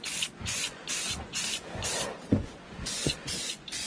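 A can of Krylon black spray paint sprayed in short hissing puffs, about two or three a second, misting paint onto carved wood. There is a brief pause about two seconds in.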